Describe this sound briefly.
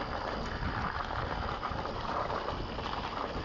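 Mountain bike rolling over a loose gravel and stone track: tyres crunching on stones and the bike rattling.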